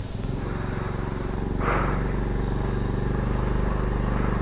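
Small motorbike or scooter engine running at low revs, with a steady high insect drone of crickets or cicadas over it. A short scuffing noise comes about two seconds in.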